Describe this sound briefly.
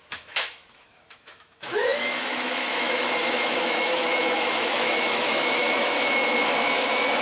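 A few clicks.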